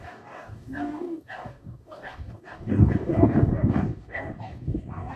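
A dog whimpering and barking, with the loudest stretch about three seconds in.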